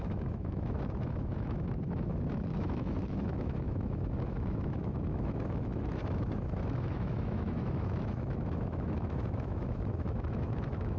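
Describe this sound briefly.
Heavy, steady wind buffeting the camera microphone on a motorcycle riding at road speed, a dense low rumble without a distinct engine note.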